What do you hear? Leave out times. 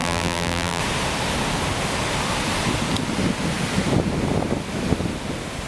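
Ocean surf breaking and washing up a sandy beach.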